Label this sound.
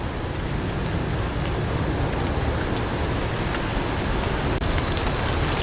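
cricket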